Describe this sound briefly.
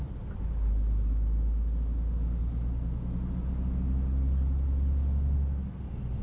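Scania S460 truck's diesel engine heard from inside the cab, a low drone under load as the truck gathers speed. The engine note climbs in steps.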